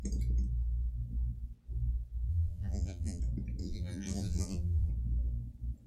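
Computer keyboard typing: quick runs of key clicks just after the start and again from about three to five seconds in, over a low steady hum.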